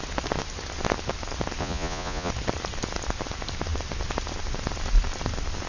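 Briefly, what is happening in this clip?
Steady light rain pattering on an umbrella overhead, many separate drop taps over an even hiss of rain on wet paving.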